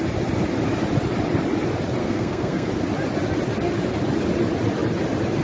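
Fast mountain river, the Kunhar, rushing steadily over boulders in white-water rapids, running high.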